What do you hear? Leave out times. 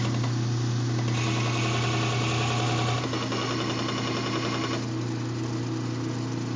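Home-built 1-by-30-inch belt sander running with a steady motor hum while the steel kickback pawls of a biscuit joiner blade are ground on a regular sanding belt. The grinding hiss swells and drops several times as the blade is pressed to the belt and eased off.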